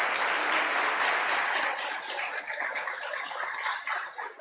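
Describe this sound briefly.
A congregation applauding.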